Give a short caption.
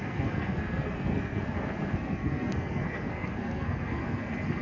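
Passenger train running at speed.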